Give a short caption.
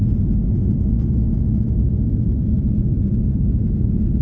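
Jet airliner cabin noise in flight: a steady low rumble of engines and rushing air, heard inside the cabin.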